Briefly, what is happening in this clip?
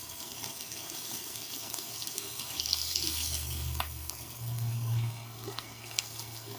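Hamburger patties sizzling in their rendered fat on a griddle, a steady hiss.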